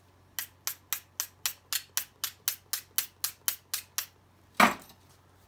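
A knife being honed with rapid metal-on-metal strokes, about fifteen of them at roughly four a second, followed by one louder knock just before the end.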